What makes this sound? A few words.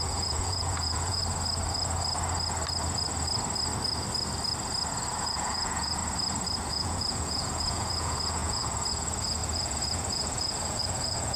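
insect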